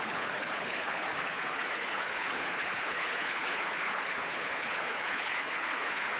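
Audience applauding steadily without a break.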